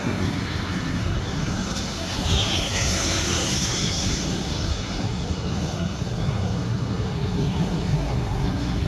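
Steady low engine rumble, with a brief hiss about two and a half seconds in.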